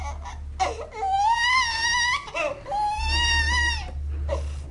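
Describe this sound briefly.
Infant crying: three long, high-pitched wailing cries with short breaths between them, from a baby running a high fever.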